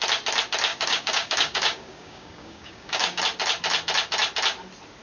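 Still-camera shutter firing in continuous burst mode, about six or seven frames a second, in two runs with a short pause between them.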